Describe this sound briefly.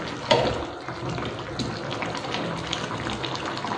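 Thin potato-tomato curry gravy bubbling in a non-stick pan over a high gas flame.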